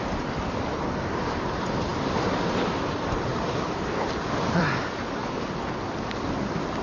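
Sea surf washing steadily against the concrete tetrapods of a breakwater.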